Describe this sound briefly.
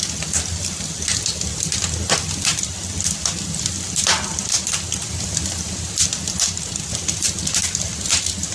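Bioethanol fireplace burning.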